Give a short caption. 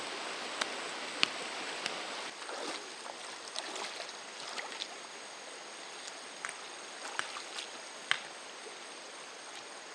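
Water running steadily.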